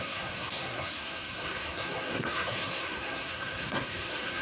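A few short, sharp taps and knocks, a second or more apart, from cut lime pieces being handled on a wooden cutting board, over a faint steady hiss.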